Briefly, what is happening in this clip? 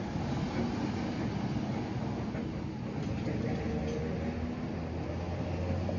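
Vintage electric trams rolling past on street track, their steel wheels running on the rails, mixed with city traffic.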